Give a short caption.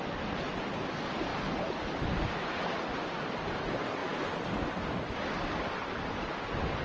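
River rapids rushing and splashing around and against a packraft running whitewater, a steady churning wash of water with wind buffeting the microphone.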